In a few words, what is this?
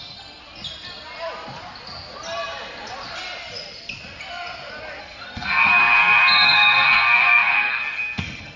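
buzzer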